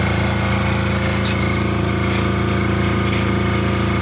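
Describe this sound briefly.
A machine's engine or motor running steadily and loudly, a low rattling hum that holds the same pitch and level throughout.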